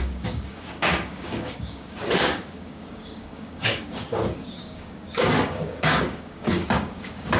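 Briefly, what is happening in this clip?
Irregular knocks, bumps and clatter of objects being picked up, moved and set down, some with a dull thud.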